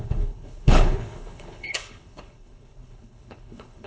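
Kitchen oven door being shut with a loud thump about a second in, after a lighter knock, followed by a click and a short high beep.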